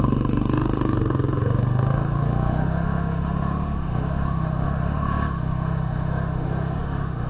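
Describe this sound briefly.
Husqvarna FE450 four-stroke single-cylinder dirt bike engine running while being ridden, its note rising and falling with the throttle.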